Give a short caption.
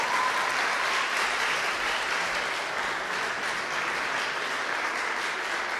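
Audience applauding steadily.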